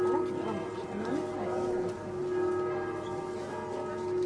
l'isle sur la sorgue, rue carnot, market and church bells
At the weekly market. The sound of the noon bells of the nearby old church and the market scene in one of the villages narrow roads.
international village scapes - topographic field recordings and social ambiences